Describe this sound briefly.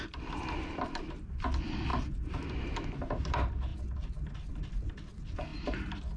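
Gloved hands working on a motorcycle's front brake caliper, starting its mounting bolts.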